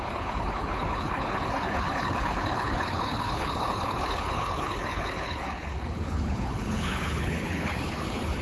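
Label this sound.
bus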